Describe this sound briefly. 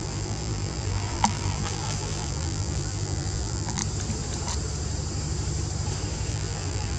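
Steady insect chorus: a constant high-pitched shrill drone.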